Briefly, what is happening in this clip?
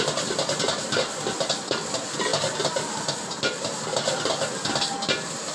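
Chicken fried rice sizzling in a wok on a gas burner while a metal ladle scrapes and clatters against the wok in quick, continuous strokes as the rice is stirred and tossed.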